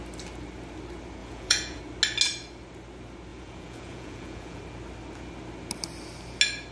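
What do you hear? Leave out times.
A metal spoon clinks and knocks against a pan of water as potato fingers are put in, salted and stirred: a few sharp clinks spaced well apart. A steady low hum runs underneath.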